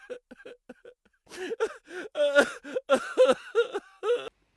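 A person's voice making short wordless sounds in quick succession, which stop about four and a half seconds in.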